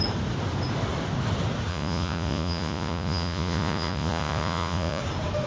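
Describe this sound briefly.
Loaded coal train's hopper cars rolling past, a steady low rumble of steel wheels on rail.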